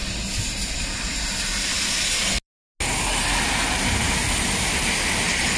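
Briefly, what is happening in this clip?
Car driving on a rain-wet street, heard from inside the car: a low road rumble with tyres hissing on the wet surface.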